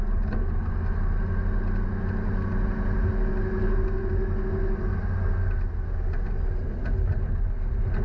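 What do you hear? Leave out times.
A vehicle running steadily under a continuous low rumble, with a hum that swells and fades a few times.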